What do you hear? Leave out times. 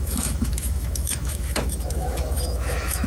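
Near-quiet, with faint, scattered small clicks and ticks from handling a steel thread-repair insert on its installation tool.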